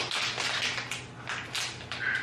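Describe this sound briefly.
A small balm sample container being opened by hand: an irregular run of clicks, scratches and rustles.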